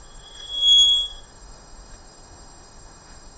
Yorkshire Sculpture Park - Squeaky Gate in Yorkshire
A wonderful squeaky gate...
22 May 2010, ~13:00